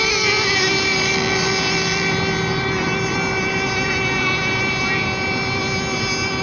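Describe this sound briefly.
Several radio-controlled racing boats running flat out.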